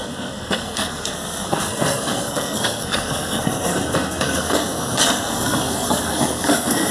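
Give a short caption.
Two diesel-electric road-switcher locomotives with a freight car rolling slowly past close by, engines running, with clicks and clanks from the wheels on the rails.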